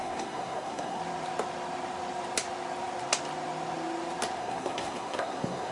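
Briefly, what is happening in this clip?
Scattered sharp snaps and clicks of gypsum being broken off the edge of a round sheetrock patch, leaving the paper face to form a tape flange.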